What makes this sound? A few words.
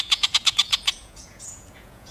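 dollarbird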